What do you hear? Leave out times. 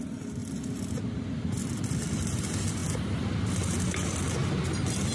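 Steel-tank fabrication workshop noise.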